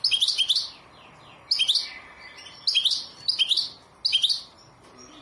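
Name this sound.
goldfinch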